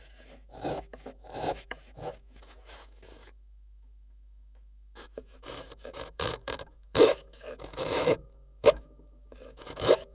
Landratsstraße, Laufen, Deutschland - Violin Builder Carving A Viola
At the violin builder's workshop with two contact mics glued under his working table. Audible: Carving tool, chipped wood, resonating screw clamps, drawing with a pencil.
Recorded with two AKG C411, one panned 100% to L, the other one to R. Attached to RME UC Interface, hooked up with Ableton Live.